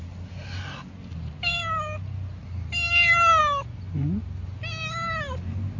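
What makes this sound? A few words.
cat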